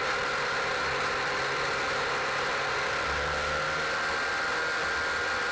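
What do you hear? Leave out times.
Portable fire-sport pump engine running at full throttle, driving water through charged hoses to the nozzles, its pitch wavering slightly.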